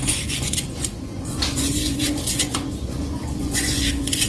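Kitchen knife slicing a green sweet pepper into strips on a bamboo cutting board: a string of quiet, crisp cuts at an uneven pace.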